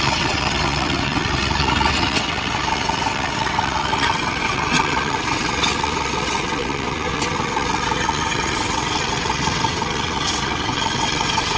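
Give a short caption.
Rice combine harvester running steadily in the field, an even engine hum with a steady whine over it. A few short clicks and knocks are scattered through.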